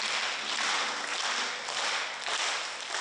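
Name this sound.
applause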